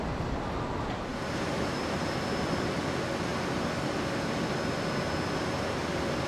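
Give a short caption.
Steady rushing industrial shop noise from heavy-equipment machinery.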